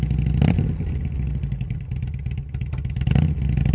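Motorcycle engine running with a loping, pulsing exhaust note, revving up near the end.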